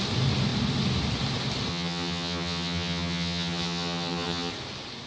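Heavy rain pouring, a steady hiss with a low rumble underneath, fading out near the end.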